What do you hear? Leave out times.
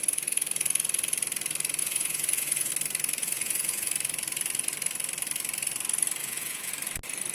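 Small model Stirling hot-air engine running steadily, its linkages and piston giving a continuous light mechanical rattle.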